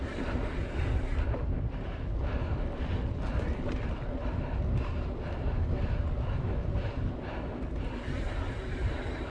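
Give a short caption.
Mountain bike ridden at speed on a dirt trail: wind buffeting the microphone over a steady low rumble, with frequent short rattles and knocks from the bike going over bumps.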